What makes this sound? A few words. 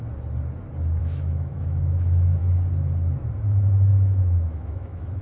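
rumble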